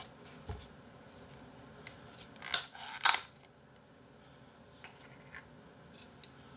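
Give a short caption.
Small sharp clicks and clacks of plastic sauce cups and chopsticks being handled at the table.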